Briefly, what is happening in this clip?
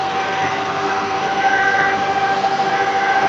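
Circular saw running with a steady whine from the spinning blade, over the noise of other woodworking machinery.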